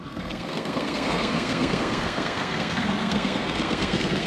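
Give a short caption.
Battery-powered Lego train running on plastic track, its motor whirring and wheels rattling.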